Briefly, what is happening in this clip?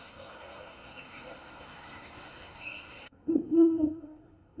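A string of different animal calls.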